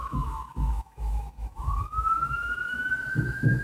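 A siren wailing in the distance: one tone slides slowly down in pitch for about the first two seconds, then climbs back up, and starts to fall again near the end.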